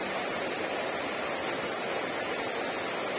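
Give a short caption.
Steady rain falling, an even hiss with no rise or fall.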